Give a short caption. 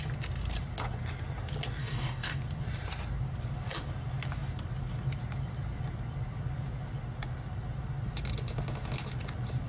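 Light taps, clicks and paper rustles of planner stickers being peeled off their sheet and pressed flat onto the pages of a spiral planner.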